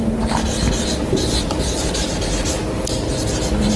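Marker writing on a whiteboard: faint scratching in short strokes as a word is written out, with one sharper tick a little over two and a half seconds in.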